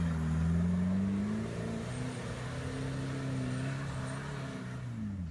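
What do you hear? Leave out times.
Off-road 4x4's engine revving hard under load as it climbs a steep, rutted dirt slope, the pitch rising and falling with the throttle.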